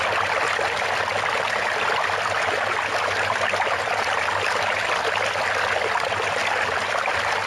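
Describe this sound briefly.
Running stream water, trickling and babbling steadily with no change.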